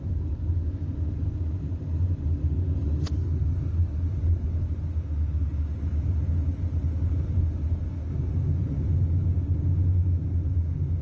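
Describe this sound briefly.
Steady rumble of a car's engine and tyres heard from inside the cabin while driving along a highway.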